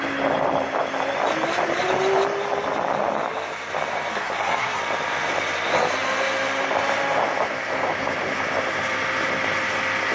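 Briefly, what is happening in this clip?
An M270 MLRS tracked launcher running, with a whine that wavers up and down in pitch over the steady engine sound.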